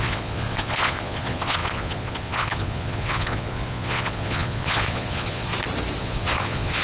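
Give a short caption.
Footsteps crunching on a gravel trail, step after step throughout.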